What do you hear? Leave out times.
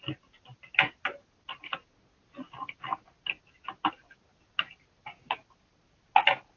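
Typing on a computer keyboard: irregular key clicks, single and in quick runs, with short pauses between them.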